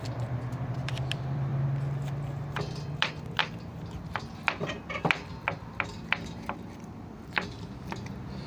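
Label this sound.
vehicle engine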